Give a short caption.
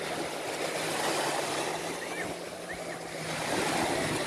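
Surf washing onto the beach in repeated swells, with the fainter engine of a jet ski running under it as it tows an inflatable tube.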